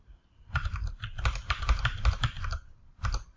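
Computer keyboard typing as numbers are keyed into form fields: a quick run of keystrokes, then a few more near the end.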